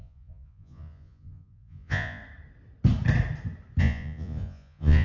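Four loud knocks about a second apart, each followed by a short ringing tone that fades, from a hand tool striking the metal ceiling light fixture.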